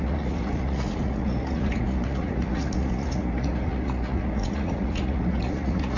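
A person chewing a soft pretzel-crust pizza close to the microphone: faint wet mouth clicks and smacks, scattered irregularly, over a steady low hum.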